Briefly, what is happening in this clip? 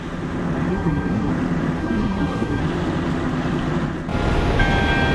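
A boat's engine running steadily.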